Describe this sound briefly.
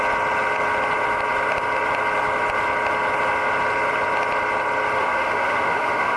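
Yamaha Ténéré 700's parallel-twin engine running at a steady cruising speed: a constant drone that holds one pitch without revving up or down.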